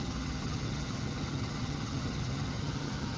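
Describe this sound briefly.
Belarus tractors' diesel engines running hard under heavy load as they strain to pull a loaded trailer stuck in mud.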